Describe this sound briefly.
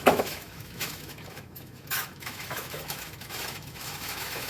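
Dental instruments and their packaging being handled in a tray: scattered clinks and rustling.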